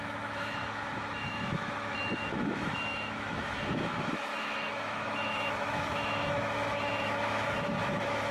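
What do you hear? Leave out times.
Hidromek MG 330 motor grader's diesel engine running steadily under load while levelling soil, with a back-up alarm beeping in a regular pattern throughout.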